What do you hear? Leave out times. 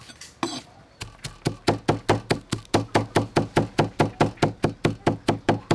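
A steel cleaver chopping garlic cloves on a wooden cutting board. After a quiet start come scattered strokes.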